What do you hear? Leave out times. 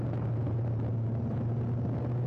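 A vehicle's engine running loud and steady while on the move, with wind on the microphone.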